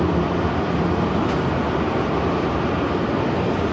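Steady rumble and hiss inside the car of an automated people mover as it runs into a station.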